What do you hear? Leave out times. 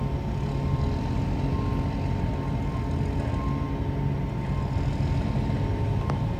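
Steady low engine rumble from unseen equipment.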